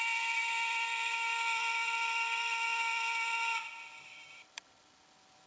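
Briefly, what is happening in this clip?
Sound decoder of a Roco H0 model steam locomotive sounding a steam whistle.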